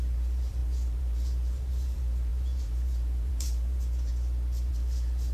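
Steady low hum with a few faint, brief rustles.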